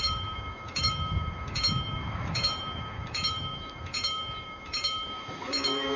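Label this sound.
level crossing bell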